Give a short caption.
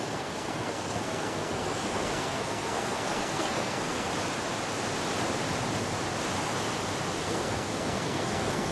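Ocean surf breaking and washing in among beach boulders, a steady loud rush of water.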